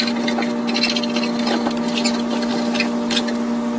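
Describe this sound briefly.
Handheld electric polisher with a foam pad running with a steady whine.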